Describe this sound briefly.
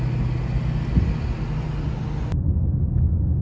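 A classic Mercedes-Benz saloon driving along a road: a steady low rumble of engine and road noise. The sound changes abruptly several times where different takes are cut together.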